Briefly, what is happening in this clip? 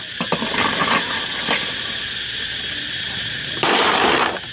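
Cooked snails in their shells tipped from a metal spoon onto a metal tray, the shells clattering and clinking against the metal.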